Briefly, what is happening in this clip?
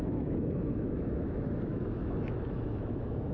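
Steady low rumble of street traffic.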